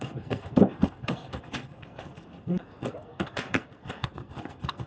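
Kitchen knife chopping a red onion on a cutting board: uneven knocks of the blade on the board, a few a second, the loudest about half a second in.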